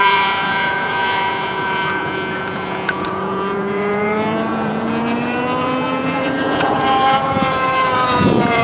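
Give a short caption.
Engine of an RC pylon racer model plane.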